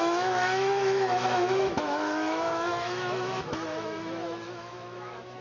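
Porsche 911 GT3 rally car's flat-six engine revving hard as it accelerates out of a bend. The note climbs, breaks briefly twice, at about one and a half and about three and a half seconds in as the driver changes up, and fades as the car pulls away.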